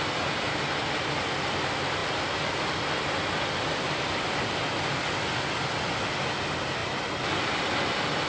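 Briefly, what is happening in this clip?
CLAAS Lexion 8800 combine harvester running while cutting wheat: a steady, dense mechanical noise of engine, threshing and header, with a faint high whine.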